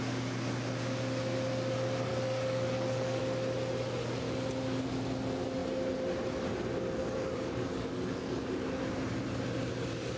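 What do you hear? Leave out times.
Tymco 600 regenerative-air street sweeper running while it sweeps: a steady engine-and-blower hum over a broad noise of air and brushing.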